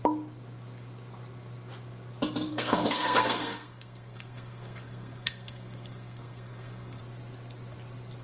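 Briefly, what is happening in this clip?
A spatula knocking against a stainless steel mixing bowl, about six sharp ringing taps, to shake thick casserole mixture out into a glass baking dish.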